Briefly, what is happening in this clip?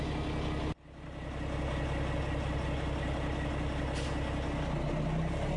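Mack semi truck's diesel engine running.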